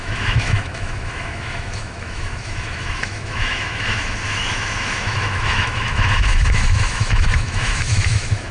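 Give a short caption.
Skis scraping and chattering over firm, suncupped glacier snow during a fast run, with wind buffeting the microphone as a steady low rumble. Irregular thumps come as the skis hit the bumps.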